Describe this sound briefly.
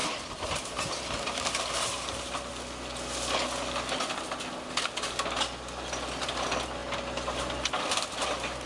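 Link-Belt tracked excavator's diesel engine running steadily while its grapple tears into a brick house's wooden roof framing and wall: repeated cracking and splintering of timber and crashes of falling debris.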